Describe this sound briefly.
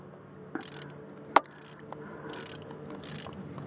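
A ratchet clicking in repeated short strokes as it winds a caliper piston tool clockwise, screwing the rear brake caliper piston back into its bore.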